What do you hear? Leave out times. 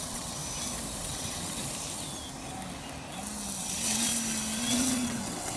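Radio-controlled model airplane's motor and propeller whining.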